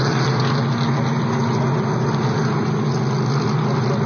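A pack of NASCAR stock cars' V8 engines running steadily at low speed, as on the pace laps before a race start.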